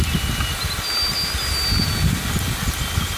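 Outdoor roadside ambience: an uneven low rumble throughout, with a few faint, high, thin tones held briefly in the first half.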